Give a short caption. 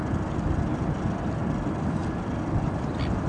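Steady low rumble of a car, heard from inside its cabin, with a faint even hum.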